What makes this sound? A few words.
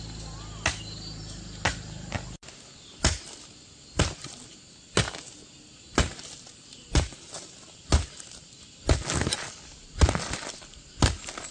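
chopping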